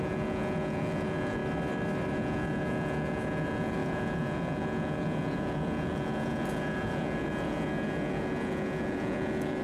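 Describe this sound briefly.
Airbus A320-232 heard from inside the cabin during its takeoff roll: its IAE V2500 turbofan engines running at takeoff thrust, a loud, steady rush of sound with constant whining tones.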